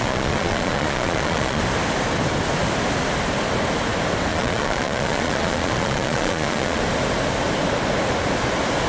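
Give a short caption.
Floodwater pouring through the open crest gates of a large dam's spillway as the full reservoir is drained: a steady, unbroken rush of falling water.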